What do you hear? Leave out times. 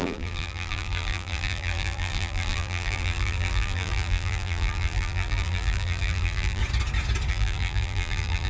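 Big-block V8 engine of a 1947 Ford F1 rat rod pickup idling steadily.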